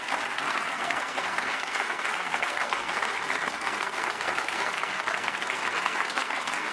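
Large crowd applauding, many hands clapping steadily together.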